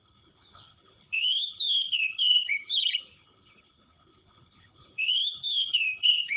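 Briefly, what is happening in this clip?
Oriental magpie-robin singing.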